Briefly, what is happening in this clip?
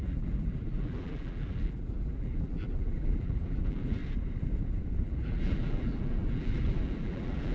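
Airflow buffeting a camera microphone held out on a selfie stick during a tandem paraglider flight: a steady, loud, low rumble of wind noise.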